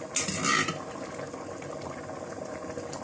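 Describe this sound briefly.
Rice boiling steadily in a stainless steel pot, with a constant bubbling.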